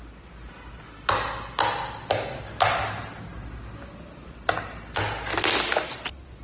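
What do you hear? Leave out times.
Fingers poking into soft pink slime, making sharp popping clicks as trapped air bursts.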